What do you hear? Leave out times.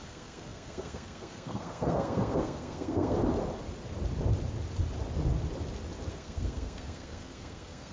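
Rain falling steadily through a thunderstorm, with two loud rolls of thunder.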